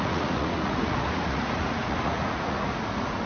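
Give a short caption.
Steady city street traffic noise from cars and buses on the road.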